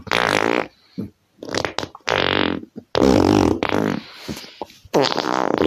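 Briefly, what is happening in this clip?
A string of farts one after another.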